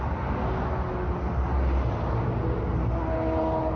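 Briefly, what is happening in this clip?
Highway traffic passing close by: a steady rush of tyres and engines from cars and a truck.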